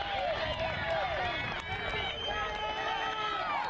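Several high voices chanting and cheering at once in overlapping, drawn-out calls, typical of softball players cheering on a teammate.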